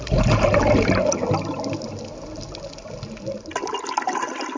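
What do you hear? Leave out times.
Water rushing and gurgling around a handheld action camera as it comes up through the water.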